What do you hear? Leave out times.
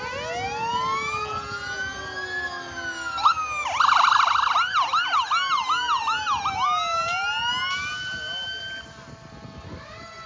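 Several fire trucks' sirens sounding together, overlapping.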